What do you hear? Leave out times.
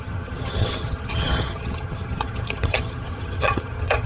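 Close-miked mouth sounds of chewing fried salmon: scattered wet smacks and clicks at uneven intervals over a steady low hum.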